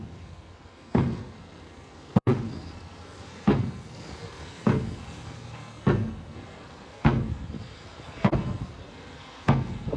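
Marching bass drum struck in a steady beat, one heavy thump about every second and a bit, with no band playing over it: the drum is keeping marching time for a brass band between tunes. A few lighter, quicker taps come in near the end.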